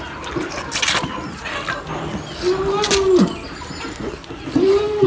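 Two short, low animal calls about two seconds apart, each holding its pitch and then dropping away at the end, with a brief rustle or click about half a second in.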